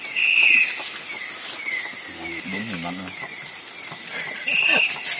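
Chorus of crickets and other insects: a steady high trill with short chirps repeating about twice a second and a louder buzzing call twice. A person's voice murmurs briefly about two seconds in.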